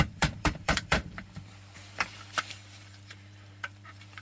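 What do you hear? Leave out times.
Black plastic chassis halves of a Tamiya Konghead 6x6 kit clicking and knocking as they are pressed together by hand over the gearbox gears.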